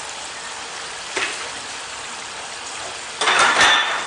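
Steady frying hiss from food cooking in hot oil. A short knock comes about one and a half seconds in, and near the end there is a louder burst of rustling, clicking sizzle as the frying pan's contents are stirred with a wooden chopstick.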